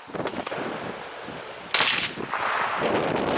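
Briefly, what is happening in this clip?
Slow, aimed single gunshots from a semi-automatic firearm.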